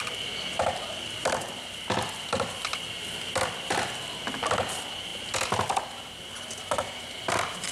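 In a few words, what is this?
axe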